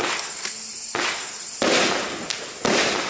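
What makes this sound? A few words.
fireworks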